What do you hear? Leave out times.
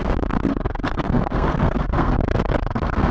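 Wind of an EF3 tornado blowing hard in a continuous rushing noise, with flying debris clattering and striking throughout.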